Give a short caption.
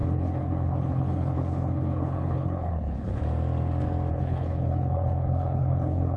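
Outboard motor running steadily at speed.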